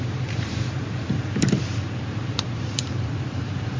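Glock 17 Gen5 pistol being field-stripped: a handful of sharp, spaced-out clicks and clacks of polymer and metal as the slide is released and taken off the frame. Under them runs a steady low hum.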